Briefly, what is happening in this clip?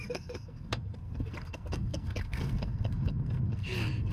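Two people wrestling against a parked SUV: scuffling knocks and scrapes.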